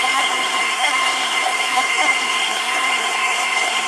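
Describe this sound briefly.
Steady mechanical whirring with a constant high whine over an even hiss: aquarium pump and filtration equipment running.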